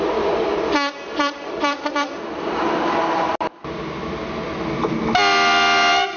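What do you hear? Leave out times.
Trains passing through a station sounding their horns.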